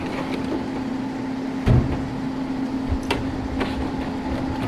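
Steel tool chest drawers being worked: a heavy knock about two seconds in as a drawer shuts, then a sharper click as the next drawer slides open, over a steady background hum.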